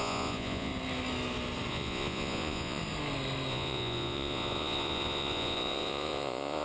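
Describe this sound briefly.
A vehicle's engine revving up and down while driven hard along a twisting road, its pitch climbing and dropping several times, over a steady rushing noise.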